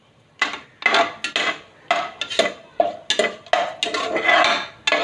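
A steel spoon stirring whole spices and cashews frying in oil in an aluminium pressure cooker. It scrapes and clinks against the pot in repeated strokes, about two or three a second, starting about half a second in.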